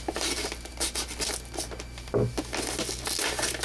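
A mailed package's wrapping being torn open and crinkled by hand, in irregular rustles and rips, the loudest near the end.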